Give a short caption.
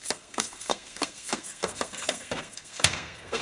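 Hurried rummaging through a wooden cabinet and drawers: a fast, irregular series of knocks, thumps and clatters as doors, drawers and objects are banged about.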